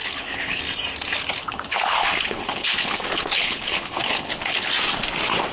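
Clicks, clinks and scrapes on ice and slush as a small bass is hauled up through an ice-fishing hole and lands flopping on the ice, the clatter growing louder about one and a half seconds in.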